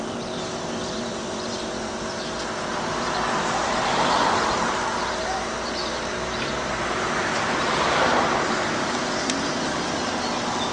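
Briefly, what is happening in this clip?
Caterpillar TH407 telehandler's diesel engine running as the machine drives closer.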